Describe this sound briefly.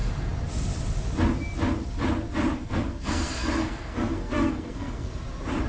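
Sound-designed ambience of a steam-locomotive overhaul shop.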